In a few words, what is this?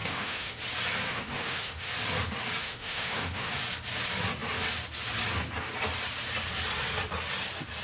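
ski tuning tool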